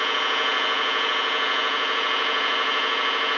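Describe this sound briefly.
Radio-controlled construction machine model running steadily: an even, engine-like drone with many layered tones and little deep bass.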